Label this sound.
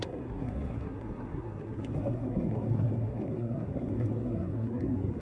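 car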